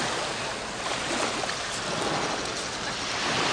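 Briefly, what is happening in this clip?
Small waves washing onto the shore of a calm sea.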